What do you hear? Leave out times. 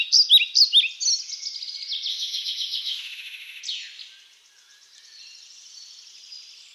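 Songbirds singing faintly.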